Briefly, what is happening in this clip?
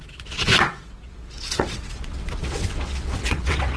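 Kitchen knife chopping cabbage on a wooden cutting board.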